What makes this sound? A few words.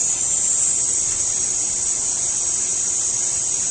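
hiss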